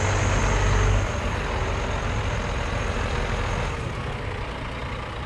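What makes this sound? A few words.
truck engine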